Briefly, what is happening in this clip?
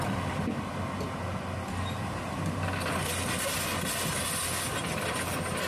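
Crawler excavator's diesel engine running steadily as the boom lifts the bucket.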